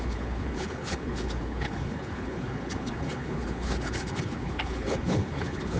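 Pencil scratching on a wooden board as it marks and traces around a plastic lid, with faint clicks and small knocks as the lid and pencil are handled; the loudest knock comes near the end. A low steady hum runs underneath.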